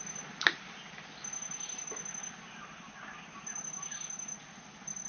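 An insect trilling: a thin high-pitched tone in stretches of about a second with short gaps between them. A sharp click under a second in, and another near the end.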